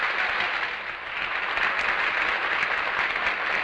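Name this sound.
audience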